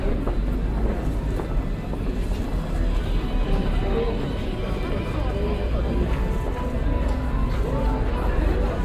cologne, unter taschenmacher, puppenspieler
abends inmitten regem altstadt publikum in der engen kopfsteinpflastergasse - ein puppenspieler mit akkordeon
soundmap nrw -
social ambiences/ listen to the people - in & outdoor nearfield recordings
altstadt, unter taschenmacher, 23 December 2008, 17:39